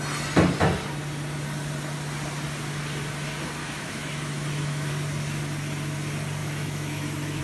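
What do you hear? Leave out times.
Steady machine hum and whir of a powered-up Okuma MX55 VA vertical machining center standing idle.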